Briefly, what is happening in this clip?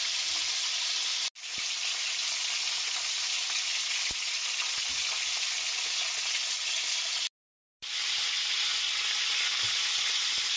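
Pieces of fish shallow-frying in hot oil in a wok: a steady sizzle with scattered faint crackles.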